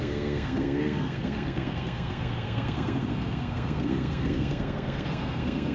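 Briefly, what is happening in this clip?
Dirt bike engine heard close up on board, revving up and down as the throttle is worked over rough trail.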